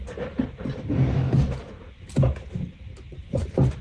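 Light handling noise from markers and their boxes being rummaged through while searching: a few scattered soft knocks and clicks, with a short low hum about a second in.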